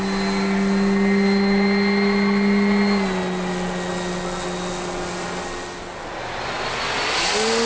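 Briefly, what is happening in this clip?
Electric motor and propeller of an E-flite Carbon-Z Cessna 150 Aerobat RC plane whining in flight.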